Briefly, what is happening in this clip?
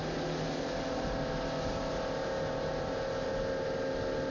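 Twin 200 hp outboard motors running hard as the boat planes at speed, a steady drone whose tones shift in pitch a few times, over the rushing of water and wind.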